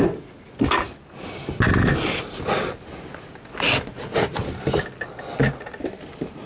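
Irregular thumps and scraping rubs on a plywood roof deck as a cordless circular saw is set down and slid into position, its motor not running.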